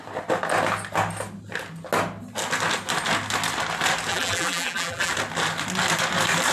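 Packet of cotton lamp wicks being handled, its wrapper crinkling and rustling, with a few sharp clicks in the first couple of seconds.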